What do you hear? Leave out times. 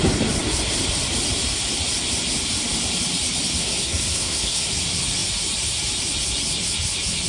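Electric commuter train running past a station platform, a heavy rumble of wheels and cars.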